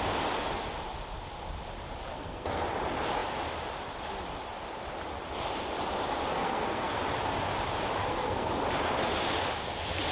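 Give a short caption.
Heavy conventional reel's drag running as a hooked shark pulls line off.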